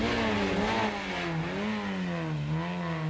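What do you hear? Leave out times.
Rally car engines revving hard as cars pass on a stage. The pitch drops and climbs again and again with gear changes and lifts, with abrupt cuts from one car's pass to the next.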